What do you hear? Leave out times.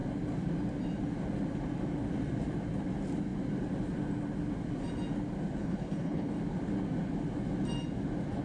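Inside a moving NJ Transit commuter train: a steady, loud low rumble of the wheels on the track, with a few sharp clicks now and then.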